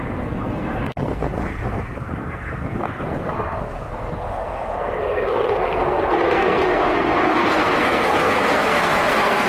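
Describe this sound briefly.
Lockheed Martin F-22 Raptor's twin F119 turbofan engines passing.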